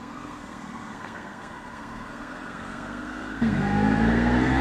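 Kawasaki Z300 parallel-twin motorcycle engine taking off. About three and a half seconds in it comes in suddenly and loud, revving up and rising in pitch, over a quieter motorcycle engine hum.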